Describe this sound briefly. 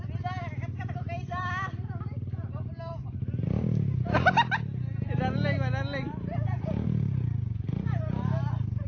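Dirt bike engine running off-screen.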